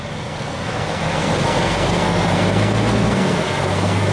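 Heavy multi-axle dump truck's diesel engine pulling away, a low drone that grows louder over the first three seconds and then holds steady.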